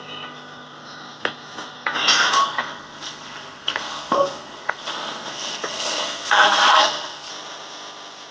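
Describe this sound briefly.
Scattered light knocks and rustling of a person shifting about and getting up from kneeling on the floor, with a few louder rustling bursts.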